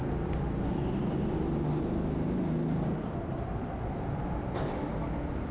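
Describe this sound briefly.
Go-kart engine running on the track, its pitch rising and falling as the throttle is opened and eased.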